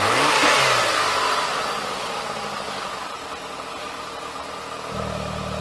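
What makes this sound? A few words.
car engine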